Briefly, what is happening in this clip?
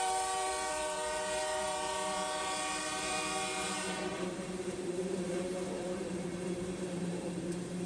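A freight train's diesel locomotive air horn sounds a series of blasts over the steady drone of the engine as the train passes.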